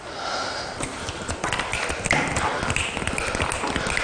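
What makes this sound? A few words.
breathing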